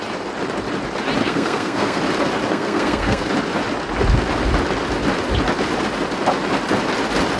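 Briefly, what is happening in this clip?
Steady rain falling, an even hiss, with a few dull low thumps now and then.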